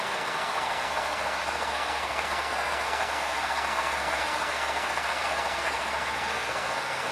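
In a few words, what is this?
motorcycle engine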